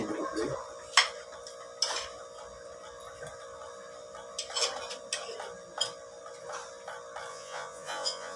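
Spoons and a fork clinking and scraping on a ceramic plate and bowl while eating, as scattered sharp clicks every second or so, over a steady background hum.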